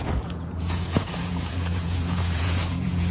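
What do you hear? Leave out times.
Car engine running with a low steady hum.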